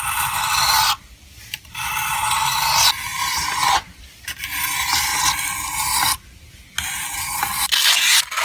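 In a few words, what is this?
rotary tool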